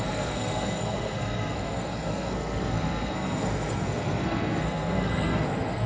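Airbus A350's Rolls-Royce Trent XWB jet engines running at taxi power as the airliner turns onto the runway: a steady distant rumble and hiss with a faint high whine.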